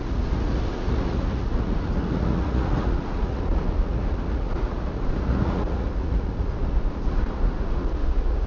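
Wind rushing over the microphone of a motorcycle at a steady cruise, with engine and road noise underneath.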